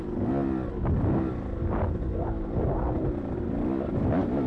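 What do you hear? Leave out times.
Dirt bike engine heard from on the bike, its pitch rising and falling as the throttle is worked.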